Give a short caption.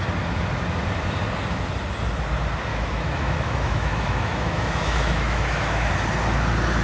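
Street traffic: a steady road rumble of passing cars.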